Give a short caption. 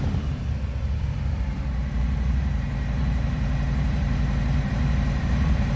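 Harley-Davidson Milwaukee-Eight 114 V-twin running through S&S slip-on mufflers with a throaty exhaust note, just after starting.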